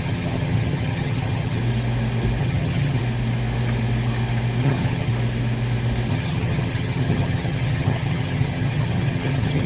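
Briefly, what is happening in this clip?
A steady low hum of a running kitchen appliance, with a few light clinks of a metal fork against a ceramic plate.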